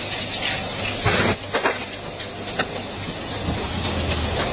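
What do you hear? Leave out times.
Aerosol spray paint cans hissing in short bursts.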